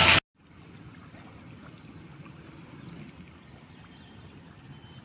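Heavy rain for the first half second, cut off suddenly. Then faint, steady running water: shallow rainwater flowing across sandy ground.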